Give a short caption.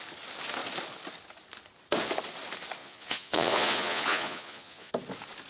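Dry leaves, twigs and palm fronds crunching and rustling in irregular bursts as someone pushes through jungle undergrowth.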